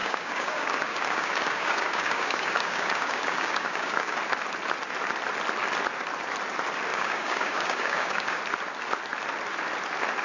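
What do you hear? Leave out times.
A large auditorium audience applauding steadily, many hands clapping throughout.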